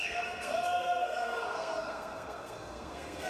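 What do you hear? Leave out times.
Men shouting over a freestyle wrestling bout in a large hall, with dull thuds of the wrestlers on the mat.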